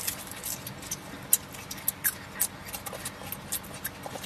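People chewing food close to the microphone: wet mouth clicks and lip smacks at irregular intervals, over a low steady hum.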